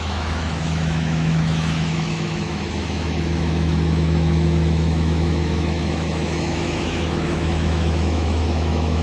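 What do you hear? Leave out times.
Massey Ferguson GC1700 sub-compact tractor's three-cylinder diesel running at working speed, driving its front-mounted snow blower, with a steady rush of snow being thrown.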